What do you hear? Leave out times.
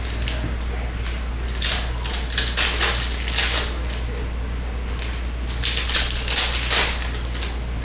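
Foil wrappers of Panini Prizm football card packs crinkling as they are torn open, and cards being handled and slid together. The crinkling comes in three spells.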